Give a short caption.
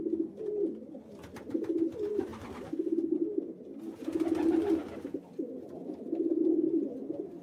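Animal calls in three stretches.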